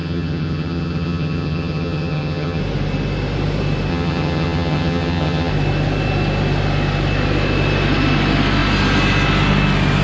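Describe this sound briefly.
LS MT342 compact tractor's diesel engine running steadily as it drags a box blade through rutted dirt.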